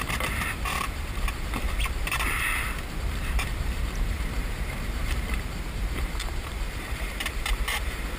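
A landing net holding a gilthead sea bream is lifted out of the sea and swung into an inflatable boat. Water splashes about two seconds in, then there are scattered knocks and rustles of net and frame against the boat over a low steady rumble.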